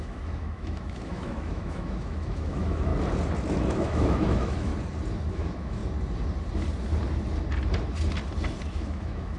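Tram running, heard from inside the car: a steady low rumble that swells around the middle, with a few short clicks near the end.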